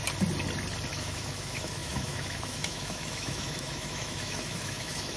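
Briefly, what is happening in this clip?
Wontons and egg rolls deep-frying in a pan of hot oil: a steady, faint bubbling sizzle over a low hum.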